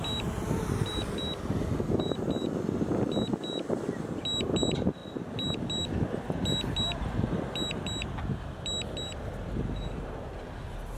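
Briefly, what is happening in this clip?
Diesel engines of a bulldozer and dump trucks running under load.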